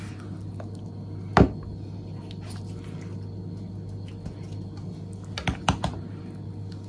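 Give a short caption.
Metal spoon clicking against the marinade bowl and board while a chunky oil-and-spice marinade is spooned onto scored raw pork belly: a few sharp clicks.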